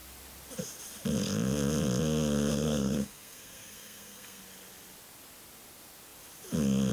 Bull mastiff asleep and snoring ... Olympus LS11 integral mics ...
Helperthorpe, Malton, UK, February 2017